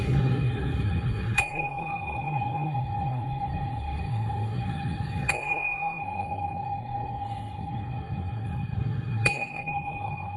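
Buddhist bowl bell struck three times with a wooden striker, about four seconds apart, each stroke ringing on in a clear, long-sustained tone that slowly fades, over a low steady rumble.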